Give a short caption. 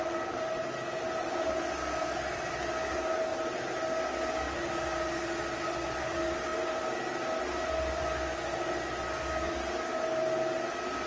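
Electric hard-floor wet cleaner running with a steady motor whine and suction as it is pushed back and forth over a wet hardwood floor.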